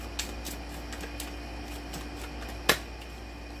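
Tarot cards being handled and drawn from the deck: soft scattered ticks of card on card, with one sharp snap of a card nearly three seconds in, over a steady low hum.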